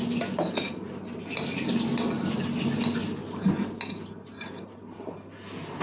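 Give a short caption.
A metal spoon and fork clinking and scraping on a child's bowls, in scattered sharp clinks.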